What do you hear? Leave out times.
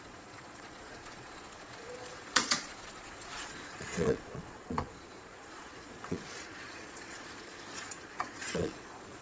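A plastic spatula tossing stir-fried noodles in a nonstick wok.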